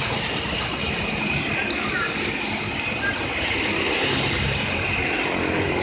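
Scania K410iB coach's diesel engine idling steadily with a low rumble.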